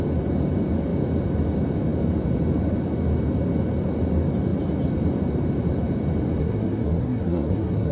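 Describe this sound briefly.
Steady cabin noise inside an Embraer ERJ-145 regional jet: a constant rush of air and the hum of its rear-mounted Rolls-Royce AE3007 turbofans, with a faint, steady, high whine.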